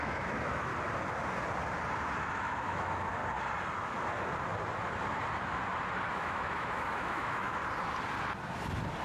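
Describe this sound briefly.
Steady roar of rear-engined twin jet airliners' engines heard near the runway, mixed with strong wind on the microphone.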